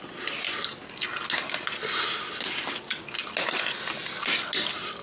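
Eating at a table: utensils clicking sharply against plates and bowls, a dozen or so scattered clicks, with chewing between them.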